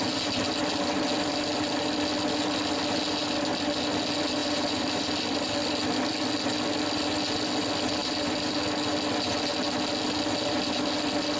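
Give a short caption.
Standard drill press running steadily with a homemade single-point cutter boring out a cylinder bore in a VW Beetle 1200 crankcase: an even machine hum with a high whine over the cutting noise.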